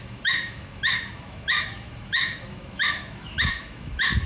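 Caged Thai squirrel giving a repeated alarm call: a short, sharp 'tak' about every 0.6 seconds, eight times. The owner takes the calling as its warning that it smells a snake in the house. A few low thumps come near the end.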